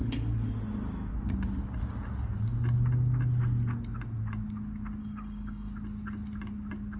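A stirring rod ticking against the sides of a glass measuring cup as liquid soft-plastic mix is stirred, several light ticks a second, over a low steady hum. A single sharp tap comes just at the start.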